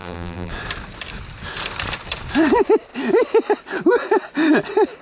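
Mountain bike rolling over a wet trail with a faint rushing noise. About halfway in, a quick run of short pitched squeals starts, each rising and falling, about four or five a second.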